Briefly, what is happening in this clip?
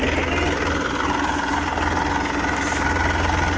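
Massey Ferguson 245 DI tractor's three-cylinder diesel engine running steadily at low speed, hauling a heavily loaded fodder trolley over soft field soil.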